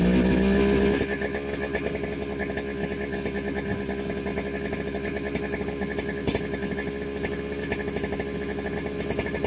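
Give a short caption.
A two-stroke grass cutter (brush cutter) engine catching on the pull-start.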